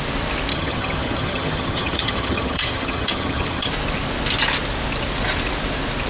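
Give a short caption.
Plastic model-kit parts clicking as they are handled on the sprue frame.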